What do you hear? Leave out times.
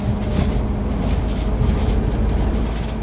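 Isuzu Citiport 18 articulated city bus under way, heard from on board.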